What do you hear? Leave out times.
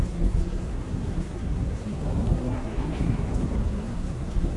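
Steady rain with thunder rumbling several times, two of the rumbles starting suddenly.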